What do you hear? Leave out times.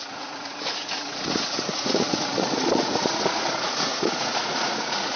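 Tractor engine running steadily as it pulls a mounted plough through dry rice stubble, with irregular crackles and knocks from the plough and straw.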